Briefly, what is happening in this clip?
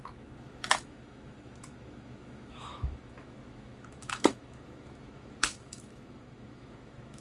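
Sharp plastic clicks and taps from a Sony WM-FS495 Walkman's casing and cassette door being handled and fitted together: about a dozen clicks at irregular intervals, a few of them much louder than the rest.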